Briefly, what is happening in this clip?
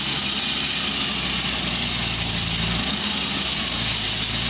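Engine-driven walk-behind concrete slab saw cutting road pavement: a steady, loud high hiss and whine over the running engine, whose low note dips and shifts a few times.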